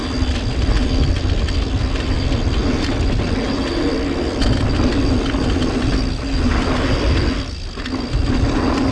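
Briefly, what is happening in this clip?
Yeti SB150 full-suspension mountain bike ridden over dirt singletrack, heard from a handlebar-mounted camera: a continuous rattle of the frame and components over the tyre noise on the trail.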